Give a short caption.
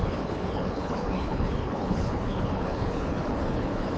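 Small birds chirping in short, high calls over a steady low outdoor rumble.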